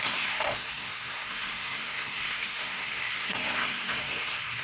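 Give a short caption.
Bacon-wrapped beef tenderloin steaks sizzling steadily in a skillet, with occasional clinks and scrapes of a metal spatula and tongs as the steaks are turned.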